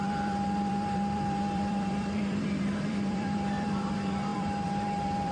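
Steady cabin noise inside a Boeing 737-900ER on the ground: the even rush of the aircraft's ventilation air with a steady low drone and a higher steady whine.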